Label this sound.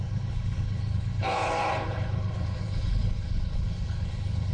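train horn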